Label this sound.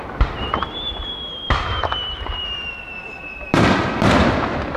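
fireworks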